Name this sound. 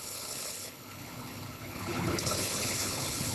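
welding arc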